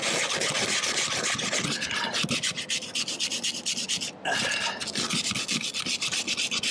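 Hand-held steel wire brush scrubbed in rapid back-and-forth strokes over a metal roof seam, scoring old silicone sealant so that new sealant will adhere. The strokes pause briefly about four and a half seconds in, then carry on.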